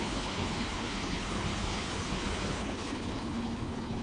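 City street traffic on a wet road: a steady hiss of tyres on wet tarmac over the low running of double-decker bus engines. The sound shifts about two and a half seconds in, and a steady engine hum comes in shortly after.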